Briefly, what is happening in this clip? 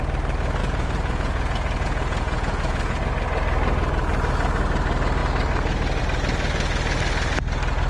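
Small red farm tractor's engine running steadily as the tractor drives along, heard up close from on board.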